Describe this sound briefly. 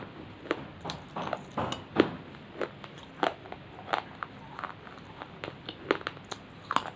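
Crunchy baked clay chips being bitten and chewed close to the microphone.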